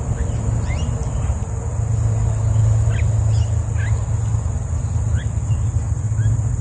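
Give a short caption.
Scattered short rising bird chirps over a steady high-pitched insect drone and a low rumble.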